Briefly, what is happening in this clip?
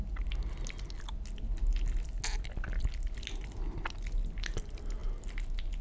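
Close-miked wet chewing of cheesy spaghetti bolognese, a steady run of sticky mouth clicks and pops, with a metal fork working through the pasta on the plate.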